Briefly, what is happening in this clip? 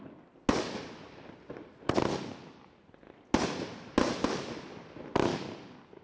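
Cutting Edge 'Breakout' fireworks cake firing shot after shot.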